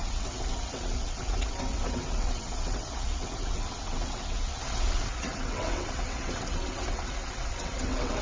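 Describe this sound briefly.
Potato sticks sizzling steadily as they fry in hot oil.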